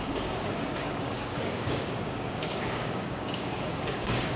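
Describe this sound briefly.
Gloved strikes landing on a heavy punching bag: a few sharp thuds spread out and irregularly spaced.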